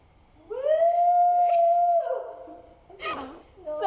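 One long, high, howl-like call from a voice. It rises into its note just under a second in, holds steady for about a second and a half, then trails away. A short noisy burst follows a little after three seconds.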